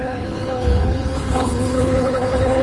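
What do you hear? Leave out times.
A flying insect buzzing steadily in flight, its hum wavering slightly in pitch.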